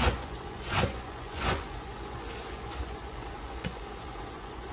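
Large kitchen knife slicing a bundle of fluted pumpkin leaves against a plastic cutting board: three cuts in the first two seconds, about three-quarters of a second apart, and a faint tick about four seconds in.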